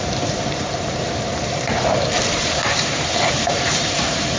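Ground beef sizzling as it browns in a hot skillet, stirred and broken up with a cooking utensil, with a few sharp clicks of the utensil against the pan about two to four seconds in.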